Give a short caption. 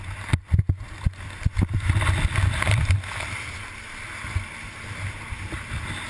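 Rushing water and wind buffeting on a camera towed fast across the sea through spray and wake.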